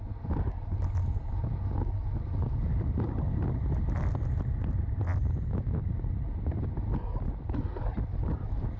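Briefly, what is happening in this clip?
Wind buffeting a bike-mounted action camera's microphone during a fast road-bike descent: a steady, loud, low rumble with many short knocks and rattles from the road surface.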